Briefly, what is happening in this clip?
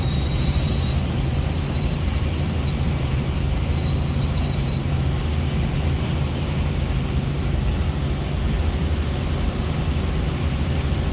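Steady drone of a light helicopter's engine and rotor heard from inside the cabin in flight: a strong low hum under an even rush of noise.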